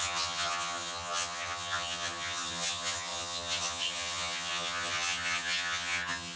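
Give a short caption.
Eggs frying in hot oil in a metal kadai: a steady sizzle with frequent sharp crackles and pops.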